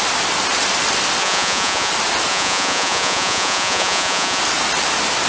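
Steady hiss of background noise, room tone with recording hiss, with no distinct event.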